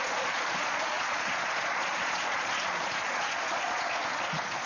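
Studio audience applauding, steady and sustained.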